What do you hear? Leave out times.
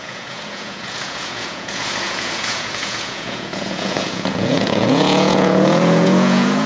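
Rally car approaching at speed.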